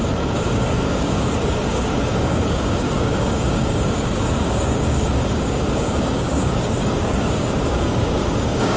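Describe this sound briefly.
Twin Rolls-Royce Avon turbojets of an English Electric Lightning F.6 running on the ground at high power: a loud, steady rushing roar.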